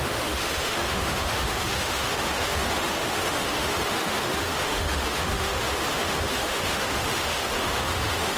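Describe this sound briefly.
Kennicott River, a silty glacier-fed river, rushing steadily through whitewater rapids, with an uneven low rumble underneath.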